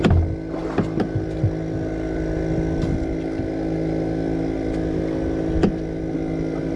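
Steady drone of a motor running aboard a small wooden fishing boat, with a few sharp knocks and clicks of gear on the deck, the loudest a thump just after the start.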